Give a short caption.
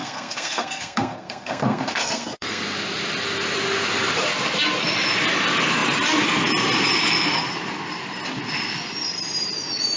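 Mack/McNeilus rear-loader garbage truck with a natural-gas (CNG) engine running while its packer works a load of recycling.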